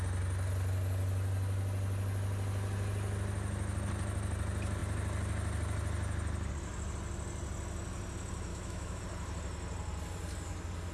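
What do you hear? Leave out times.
Scania V8 truck engine with an open, straight-through exhaust pipe, heard from inside the cab while driving: a deep, steady engine note.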